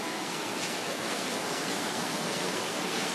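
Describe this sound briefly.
Ocean surf heard as a steady, even wash of noise.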